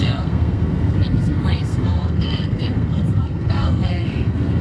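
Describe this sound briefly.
Steady low rumble of road and engine noise inside a moving car's cabin, with a woman talking over it.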